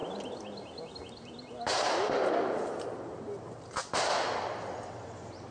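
Two shotgun shots about two seconds apart, each followed by a long fading echo.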